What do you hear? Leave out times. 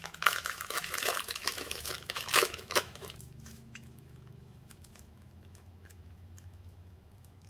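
Thin plastic wrapping crinkling and tearing as it is peeled off pieces of slime by hand.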